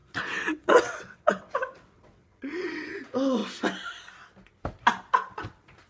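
A young man laughing hard and uncontrollably in short breathy bursts, with gasps for breath between them.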